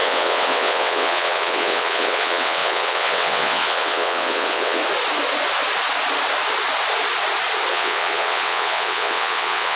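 Steady rush of water from an artificial waterfall spilling into a pond: an even, unbroken hiss that grows slightly fainter about halfway through.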